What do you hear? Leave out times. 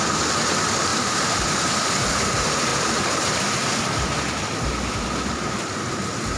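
Steady outdoor hiss with wind buffeting the microphone in uneven low rumbles, and a thin steady tone running under it throughout.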